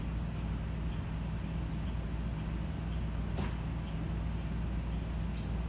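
Cummins L9N natural-gas engine of a New Flyer Xcelsior XN40 bus running steadily with a low hum, heard inside the passenger cabin. A sharp click sounds a little past halfway through.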